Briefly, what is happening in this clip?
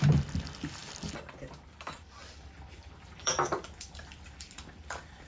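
Tableware clinking during a meal: dishes and utensils knocking lightly now and then.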